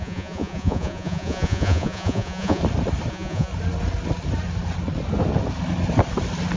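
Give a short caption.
A boat's engine rumbling steadily.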